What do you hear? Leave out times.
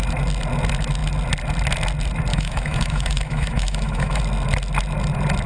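Wind rumbling over the microphone of a camera riding on a mountain bike down a dirt trail, with constant small rattles and knocks from the bike and mount over the bumpy ground.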